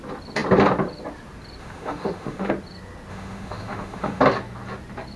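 Hard plastic body panels of a mobility scooter being handled and fitted, giving knocks and clatters; the loudest come about a second in and again about four and a half seconds in.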